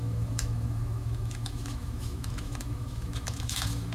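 A sheet of kami origami paper being pinched and creased between fingers: faint, scattered crackles and clicks, with a short cluster of them near the end, over a steady low hum.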